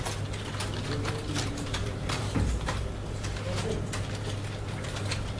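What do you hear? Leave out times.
Scattered, irregular clicks of a computer keyboard and mouse over a steady low electrical hum in a room.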